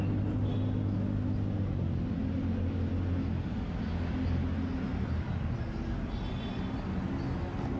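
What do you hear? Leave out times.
Street traffic: a nearby vehicle engine running steadily with a low hum, over general road noise.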